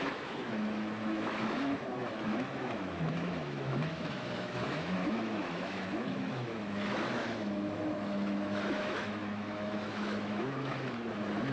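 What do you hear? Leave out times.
Jet ski engine running on the water, its pitch dropping and climbing again several times as the throttle is eased and opened, over a rush of water and spray.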